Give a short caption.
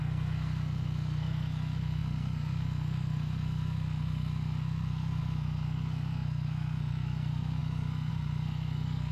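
Yamaha XSR900's inline three-cylinder engine idling steadily through an aftermarket exhaust.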